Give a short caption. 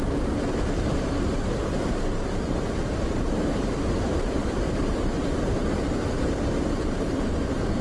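Car driving on the road: a steady low rumble of tyres and engine, with a few brief whooshes.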